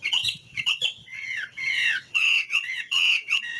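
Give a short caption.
Chinese hwamei (Garrulax canorus) singing.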